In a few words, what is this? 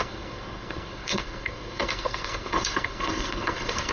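circuit board handling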